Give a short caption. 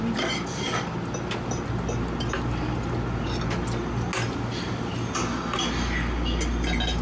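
Spoons and forks clinking and scraping against ceramic bowls and plates while people eat: scattered light clicks.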